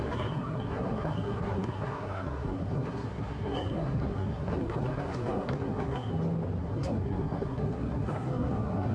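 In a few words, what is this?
narrow-gauge train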